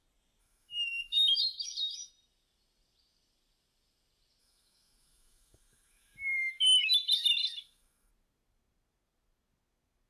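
Hermit thrush singing two flute-like phrases a few seconds apart. Each opens on a clear held note and breaks into a quick tumble of higher notes, and the second phrase starts on a lower opening note than the first.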